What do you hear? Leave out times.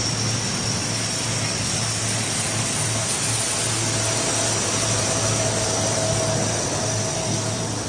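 Several C-130 Hercules turboprop transports taxiing past: a steady propeller drone with a high-pitched turbine whine.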